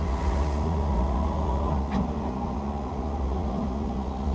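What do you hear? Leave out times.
Komatsu PC160 excavator's diesel engine running steadily under load, with its hydraulics working the boom and bucket as it digs weeds and silt out of a ditch, heard from inside the cab.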